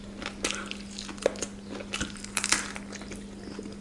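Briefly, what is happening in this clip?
Close-miked eating sounds: biting and chewing, with a rapid run of wet mouth clicks and smacks, over a steady low hum.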